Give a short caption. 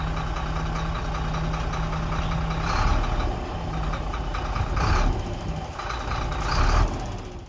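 Heavy diesel engines of earthmoving machinery running steadily under load.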